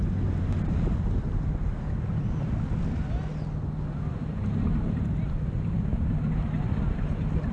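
Wind on the microphone over the steady low drone of a tow boat's engine running, out on open water.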